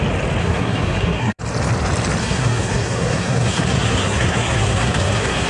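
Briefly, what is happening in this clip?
Pot of beans and peppers in oil and water simmering on a wood-fired folding stove: a steady bubbling hiss.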